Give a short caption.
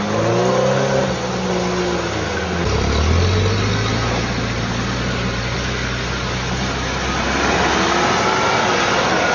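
Off-road vehicle's engine revving, its pitch rising and falling again and again as it works.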